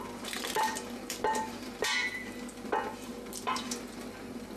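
Stainless-steel jug knocking against a steel kitchen sink: about five sharp metallic clanks, each with a short ring, as cold water is poured from it over freshly drained chhana to cool it. A faint steady hum lies underneath.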